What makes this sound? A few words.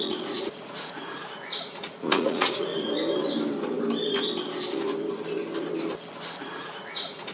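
pigeon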